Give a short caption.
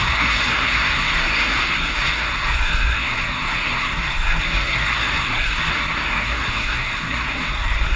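Dirt bike running along a gravel road, its engine under a steady rush of wind noise on the camera's microphone.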